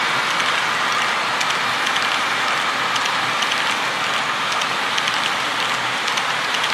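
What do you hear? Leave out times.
Model autorack cars rolling by on metal track: a steady rushing wheel noise with a patter of small, irregular clicks.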